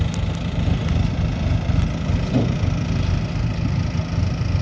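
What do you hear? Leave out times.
Diesel engine of a JCB backhoe loader running steadily at an even pitch.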